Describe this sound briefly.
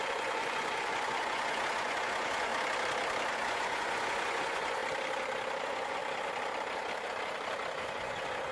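Caterpillar diesel engine of a 1995 Ford L9000 truck tractor idling steadily with its hood open.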